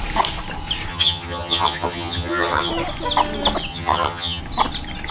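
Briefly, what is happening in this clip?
A flock of native chicken hens clucking while chicks peep continuously in many short, high, falling calls. Many sharp ticks run through it, beaks pecking feed off concrete.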